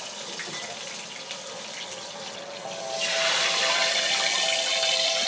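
Steady hissing from a frying pan on a gas stove, growing louder about two and a half seconds in and cutting off suddenly near the end.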